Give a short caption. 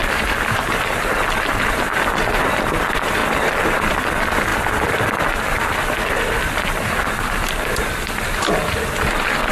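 Mountain bike tyres rolling over a loose gravel track, a faint steady crunch scattered with many small clicks and rattles from the bike.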